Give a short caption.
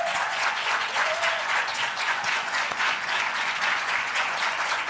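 Audience applauding steadily.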